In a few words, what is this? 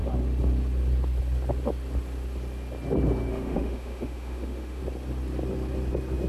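boat motor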